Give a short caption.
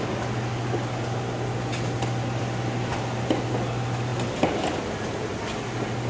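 Automated assembly machine with a vibratory bowl feeder and pneumatic actuators running.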